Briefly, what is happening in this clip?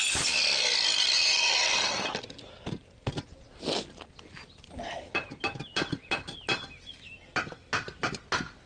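Angle grinder with a masonry cutting disc slicing through a hollow concrete block.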